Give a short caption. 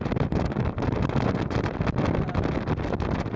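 Wind rushing and buffeting the microphone in the open bed of a fast-moving pickup truck, over the rumble of tyres and engine on the road.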